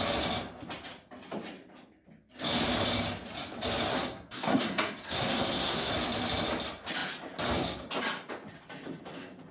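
Lifting gear hoisting a boxed machine in slings: an irregular mechanical clattering and rattling, loud in long stretches with brief pauses, dying down near the end.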